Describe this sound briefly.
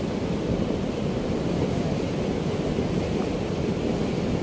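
Steady rush of river water pouring through a weir, an even roar with no pauses.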